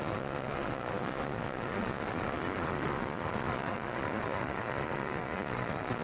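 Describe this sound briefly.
MKS Sanjo P 25 SF label printing press running, a steady mechanical noise from its print units that keeps an even pace throughout.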